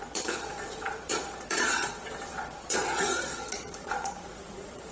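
Slotted metal spatula stirring almonds and cashews frying in ghee in a kadhai: several scrapes and knocks against the pan over a light sizzle.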